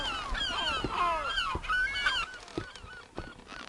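Several seagulls calling over one another in short cries that fall in pitch. The calls thin out after about two and a half seconds, leaving a few soft footsteps.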